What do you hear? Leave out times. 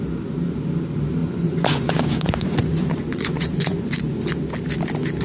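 Guinea pig chewing green leaf lettuce close up.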